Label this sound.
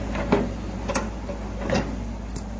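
dishwasher rack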